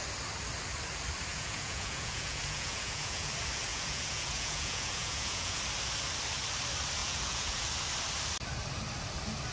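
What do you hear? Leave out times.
Ornamental fountain water splashing and rushing steadily.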